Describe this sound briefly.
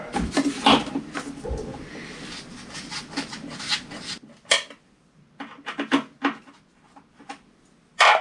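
Clicks, scrapes and knocks of a water heater's vent blower assembly being shifted on the tank top while its mounting screws are lined up and started by hand.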